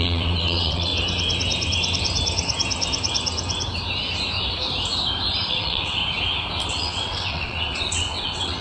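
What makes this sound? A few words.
diesel locomotive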